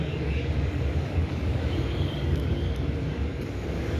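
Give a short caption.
Road traffic: cars passing steadily with a low rumble.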